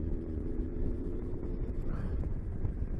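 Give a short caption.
Triumph Tiger 1200 motorcycle riding at road speed, a steady low rumble of engine and wind over the microphone.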